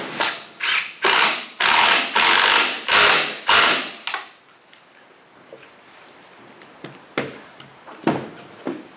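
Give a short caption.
Cordless driver running in short bursts, driving screws into wooden planking, with knocks and taps of the tool and wood between.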